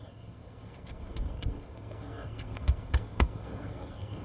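Handling noise from a braided climbing rope and a carabiner: a handful of light clicks and rustles as the knot is worked and the rope is held. Faint bird chirps and a low steady hum sit underneath.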